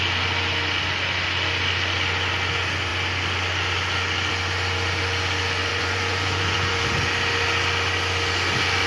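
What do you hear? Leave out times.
Diesel engine of a standing trolley train idling: a steady low hum with a faint steady tone above it, growing slightly louder.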